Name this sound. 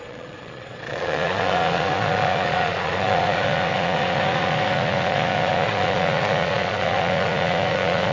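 engine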